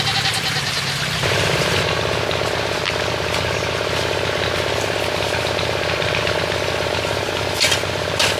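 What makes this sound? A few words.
hoe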